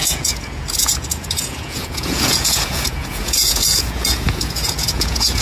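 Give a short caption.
Nylon tent fabric rustling in short bursts as a Gazelle T4 tent is pressed down into its carry bag, with light metallic clinks.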